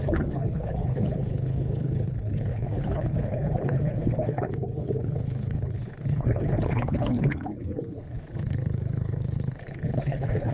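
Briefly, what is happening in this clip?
Underwater sound of a diver breathing on a hookah regulator: gurgling exhaled bubbles over a steady low hum, which breaks off briefly a few times.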